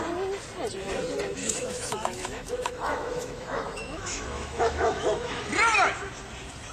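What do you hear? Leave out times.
German shepherd police dog giving short yelping barks.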